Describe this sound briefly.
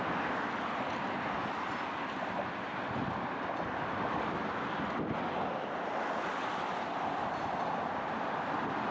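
EMD 567 diesel prime mover of a GP9RM locomotive running under load as it pulls past.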